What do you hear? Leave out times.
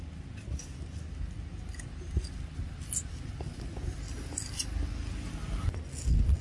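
Macaques handling and biting into food: scattered crisp clicks and crunches.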